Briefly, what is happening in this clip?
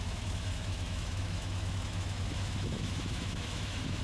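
1989 Chevrolet Silverado pickup's engine idling steadily.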